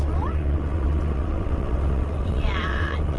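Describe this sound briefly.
Steady low drone of a semi-truck's engine and road noise heard inside the cab while driving, with short stretches of talking over it now and then.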